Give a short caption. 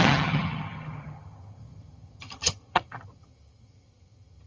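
A single rifle shot from a Savage TPH bolt-action in .243 Winchester.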